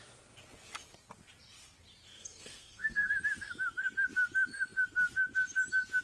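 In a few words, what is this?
puppy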